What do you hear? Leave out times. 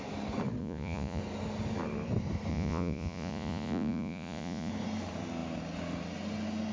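Ryobi electric snow shovel running, its motor and rubber paddle rotor whirring steadily as it throws snow.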